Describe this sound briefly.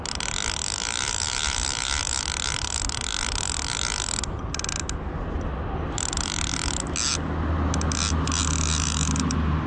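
Fly reel's click-and-pawl ratchet running continuously as a hooked salmon is played on the fly rod.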